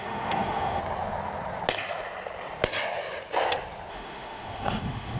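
Two close shotgun shots about a second apart, both barrels of a double-barrelled game gun fired at a driven bird, each a sharp crack with a short echoing tail. Fainter, more distant shots from other guns come before and after them.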